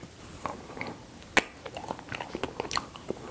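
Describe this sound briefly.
Close-miked biting and chewing of Okdongja milk caramel ice cream bars: the coated bars crunch and crackle with each bite, and the chewing is wet, in a dense, irregular run of small clicks.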